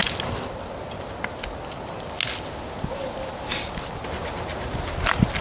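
Sharp snaps of a girdling root being cut out at the base of a young tree's trunk: three separate cracks a couple of seconds apart, the middle one the loudest, with a few small clicks after the last.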